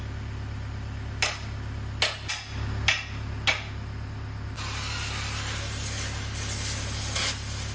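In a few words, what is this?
engine, hammer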